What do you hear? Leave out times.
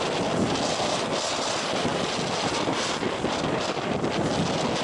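Storm wind and heavy sea: a steady roar of wind and breaking waves against a harbour breakwater, with gusts buffeting the microphone and bringing surges of hiss now and then.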